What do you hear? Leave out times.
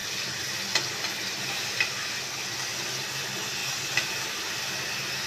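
Chopped onion and garlic sizzling as they fry in hot oil in a metal kadai, with the clinks of a spoon stirring against the pan.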